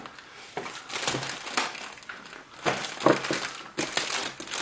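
Paper gift bag and plastic candy-bar wrappers rustling and crinkling as candy bars are lifted out and handled, in irregular spurts.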